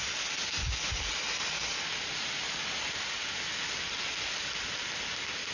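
Chicken tikka sizzling on a hot cast-iron sizzler platter, a faint steady hiss as lemon juice is squeezed over it, with a couple of soft low bumps about a second in.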